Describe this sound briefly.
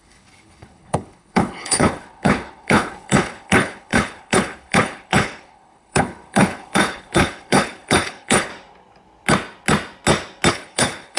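Hammer striking a steel nail setter held on a bench vise's anvil.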